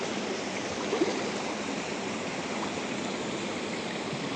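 Fast, shallow river water running steadily over a boulder bed, heard from midstream.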